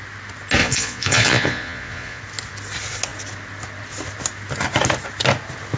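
Scissors snip through thin, soft craft wire with one sharp click a little under half a second in. Then come short knocks and rustles as the scissors are set down and the wire and a pair of pliers are handled on a cutting mat.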